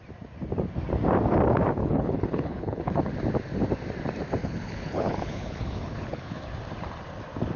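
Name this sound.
wind noise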